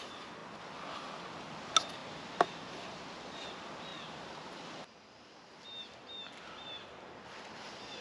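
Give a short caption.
Scattered sharp clicks and taps, a few of them ringing briefly, from the solar panel's mounting hardware being handled and fitted, over a steady background with faint repeated chirps.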